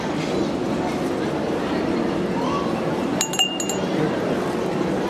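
Metal puja vessels on a plate clinking in two short clusters of sharp, ringing clinks, about three seconds in and again near the end, over a steady murmur of voices.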